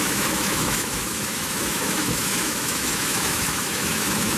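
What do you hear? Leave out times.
Hailstorm: hail and rain falling steadily, a dense, even hiss of pelting.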